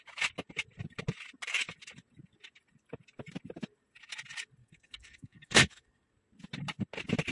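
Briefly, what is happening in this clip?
Steel bed-frame rails being handled and fitted together: irregular metal scraping, clinking and knocking.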